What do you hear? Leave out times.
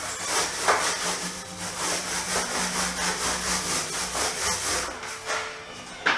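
Paint roller rolling paint onto a wall in repeated strokes: a rhythmic sticky hiss that swells with each pass.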